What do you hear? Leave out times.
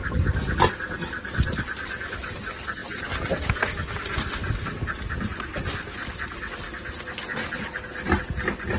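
A sow and her newborn piglets grunting in short, irregular sounds.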